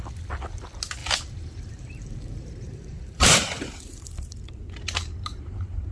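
A single loud shotgun blast about three and a half seconds in, with a short echo after it: a 12-gauge 70 mm flash-bang round fired from a pump-action shotgun. A few faint footsteps on dirt come before it.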